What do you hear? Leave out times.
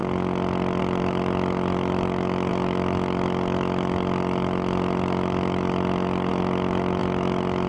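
2021 Husqvarna 701 Supermoto's single-cylinder engine, breathing through a Wings aftermarket exhaust, running at a steady highway cruise with its pitch held constant.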